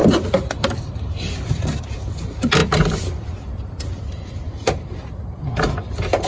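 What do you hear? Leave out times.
A ratchet wrench working a bolt, with bouts of rapid clicking, mixed with metal tool clanks and scrapes. A low steady hum runs underneath.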